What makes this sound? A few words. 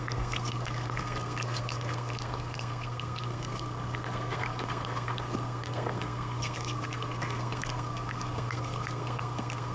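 room noise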